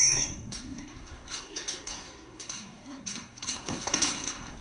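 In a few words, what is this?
laughter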